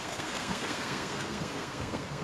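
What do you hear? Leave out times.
Small sea waves washing steadily into the shallows and over rocks: a continuous rush of surf.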